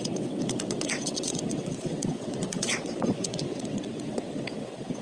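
Warm engine oil draining from a Suzuki DR350's crankcase and frame drain holes, pattering steadily into a drain pan. Scattered sharp clicks of an 8mm socket wrench on the oil filter cover bolts come over it, several of them in the first second.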